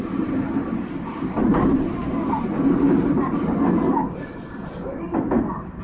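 Running noise of a JR East E127 series 0-subseries electric train heard from inside the car: a steady rumble of wheels on rail, with a few knocks from rail joints and brief wheel squeals.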